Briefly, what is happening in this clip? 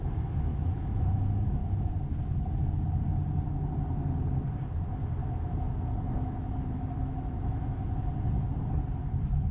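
Ford Mustang on the road: a steady low engine and road rumble.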